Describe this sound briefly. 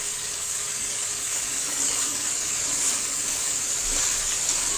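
Chopped okra frying in hot oil in a steel kadhai, giving a steady sizzling hiss while it is stirred.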